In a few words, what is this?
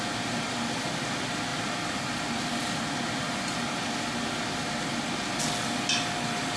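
frying pan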